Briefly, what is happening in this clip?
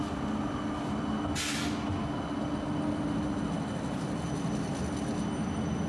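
CAF Urbos 100 light-rail tram pulling into a stop, its electric drive whining and falling in pitch as it slows, over a steady rolling rumble.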